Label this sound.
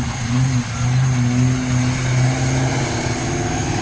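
car engine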